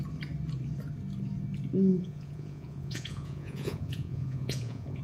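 Eating sounds: mouth chewing with small clicks and scrapes of a knife and fork on a plate, and a short 'mm' about one and a half seconds in, over a steady low hum.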